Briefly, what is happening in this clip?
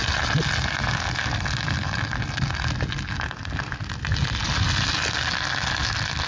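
Pieces of fish sizzling in hot oil in a pan over a wood fire.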